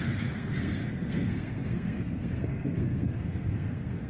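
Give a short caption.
Double-stack intermodal well cars rolling slowly past on the rails.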